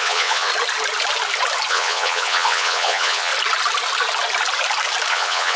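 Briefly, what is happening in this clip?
Small creek waterfall splashing steadily down over tree roots, a light flow with no deep rumble, mixed with rain falling on leaves.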